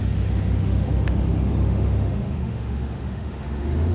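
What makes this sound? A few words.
vehicle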